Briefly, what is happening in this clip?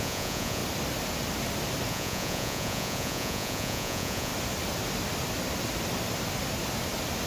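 Waterfall: a steady, unbroken rush of falling water, full from deep rumble to high hiss.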